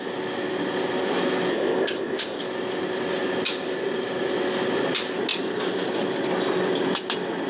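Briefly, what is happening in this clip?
Metal wok spatula striking and scraping a steel wok during stir-frying.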